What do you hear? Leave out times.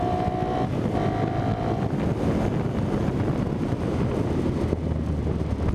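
Motorcycle engine pulling through several long accelerations, its note rising slowly in each, under heavy wind noise buffeting the microphone.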